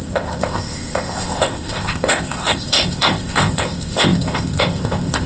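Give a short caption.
Irregular metal clinks, scrapes and rattles as steel gas pipe fittings and tools are handled and screwed together by hand at a gas water heater's control valve. A steady low hum runs underneath.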